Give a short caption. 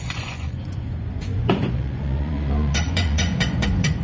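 Arc welding on a dough mixer's steel hook arm: short bursts of welding-arc crackle.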